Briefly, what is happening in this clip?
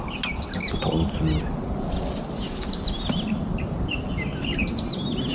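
Birds calling over and over in short, high chirps that mostly slide downward in pitch, over a steady low background rumble.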